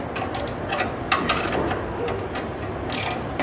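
Irregular sharp metallic clicks and clinks of hand tools and fittings being worked on a bandsaw's hydraulic feed cylinder and its oil lines.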